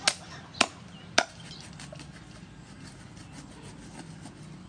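Cleaver chopping through a fish on a thick wooden chopping block: three sharp chops in the first second and a half, then fainter taps and rubbing.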